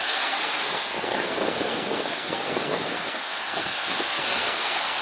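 Small lake waves breaking and washing steadily onto a sandy shore.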